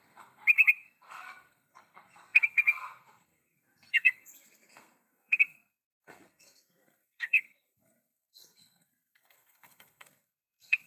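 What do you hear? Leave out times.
Yellow-vented bulbul calling.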